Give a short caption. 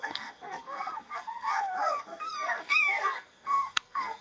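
A litter of 13-day-old flat-coated retriever puppies squealing and whining, many short rising-and-falling cries overlapping without a break.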